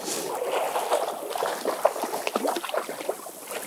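River water splashing and sloshing around a landing net with small irregular splashes, as a hooked brook trout thrashes at the surface while being netted.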